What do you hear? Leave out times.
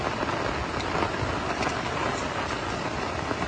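Steady rain falling on shallow standing water over concrete, an even patter with fine drop ticks throughout.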